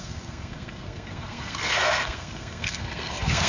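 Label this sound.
waves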